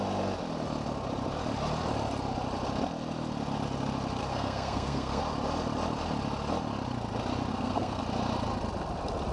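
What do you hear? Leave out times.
Dirt bike engine running under load, its revs climbing and dropping again and again as the rider opens and closes the throttle.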